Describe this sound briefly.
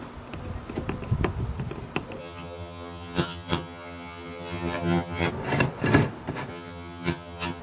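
Irregular sharp clicks and knocks of a screwdriver working screws in a plastic outrigger mount on a kayak's deck, and of the stabilizer's arm rod being fitted into that mount.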